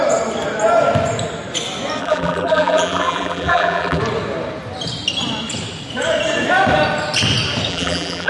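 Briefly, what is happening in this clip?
Basketball game in an echoing gymnasium: the ball bouncing on the hardwood court, with players and spectators calling out throughout and a few short squeaks.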